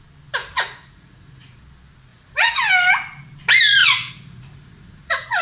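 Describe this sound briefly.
Indian ringneck parakeet calling in short, high calls that bend in pitch.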